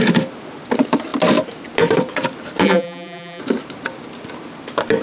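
Scattered light clicks and taps, about eight spread unevenly over a few seconds, from plastic containers and glass storage jars of paper flowers being handled on a wooden table.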